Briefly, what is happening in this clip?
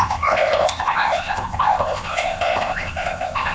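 Domestic turkeys calling.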